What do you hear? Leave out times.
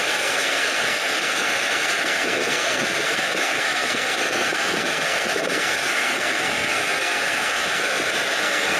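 Steady rushing road and wind noise of a vehicle driving along a lane, with a few faint knocks.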